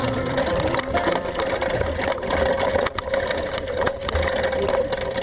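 Wheels of a dryland mushing rig rolling fast over a soft forest trail: a continuous rattling and crunching full of small clicks, with a thin steady whine underneath.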